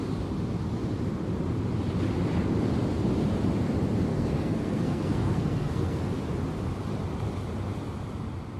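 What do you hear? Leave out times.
Heavy ocean surf breaking over a reef, a continuous rushing wash with wind on the microphone.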